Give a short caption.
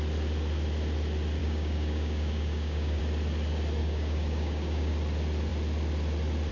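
Single-engine light airplane's piston engine and propeller running steadily in flight, heard from inside the cabin as a constant low drone.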